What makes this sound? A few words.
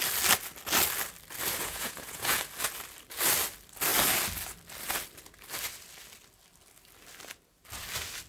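plastic wrap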